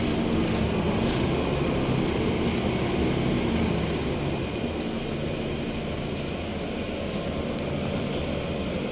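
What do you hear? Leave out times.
Interior of an articulated Mercedes-Benz Conecto city bus on the move: the OM470 diesel engine and ZF automatic gearbox running under road and cabin noise, the engine note rising and falling with changes in speed.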